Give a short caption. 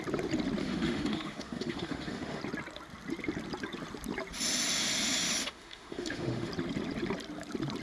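Scuba diver breathing through a regulator underwater. Each breath starts with a short hiss as the diver inhales.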